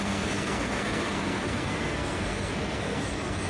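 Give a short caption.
Passenger train running along the rails.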